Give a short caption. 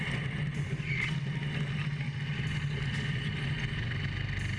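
Drift kart's small engine running.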